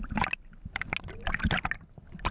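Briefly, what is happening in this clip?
Water sloshing and gurgling around a camera held underwater, with low surges early on.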